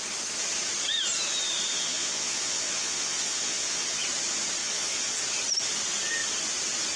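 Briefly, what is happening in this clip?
Steady outdoor hiss with scattered short, high bird chirps and calls.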